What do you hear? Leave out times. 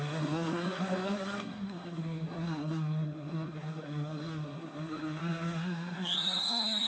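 Rally car engines revving hard and rising and falling through gear changes as cars take a tight street corner.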